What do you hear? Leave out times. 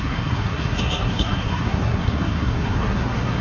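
Roadside traffic: vehicles passing on the street, a steady low rumble of engines and tyres.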